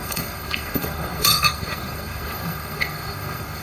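Cutlery clinking against a plate while eating: several light clicks, with one much louder clink about one and a half seconds in.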